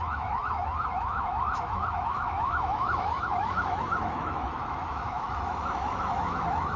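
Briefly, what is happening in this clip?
Emergency-vehicle siren in a fast yelp.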